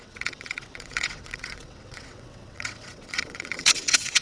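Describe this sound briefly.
Car driving in town, heard from inside the cabin.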